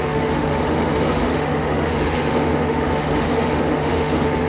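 Steady low electrical hum and hiss with a faint, continuous high-pitched whine; nothing starts or stops.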